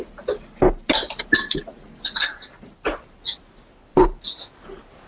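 Steel-tip darts thudding into a bristle dartboard twice, about three and a half seconds apart, with light clicks and rattles between the throws.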